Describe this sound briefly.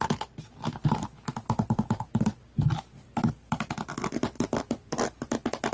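Fingers scratching, rubbing and tapping over the faceted resin drills of a finished diamond painting. It makes a dense, irregular patter of small clicks and scrapes with brief pauses.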